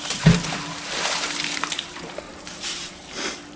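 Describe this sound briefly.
A magnet on a rope striking the river.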